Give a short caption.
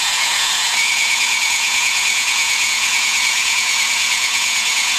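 Small electric hobby motor and its plastic gear reduction running steadily, driving a homemade crawler tractor's chipboard-block tracks.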